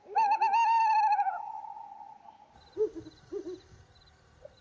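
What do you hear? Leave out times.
Barred owl calling.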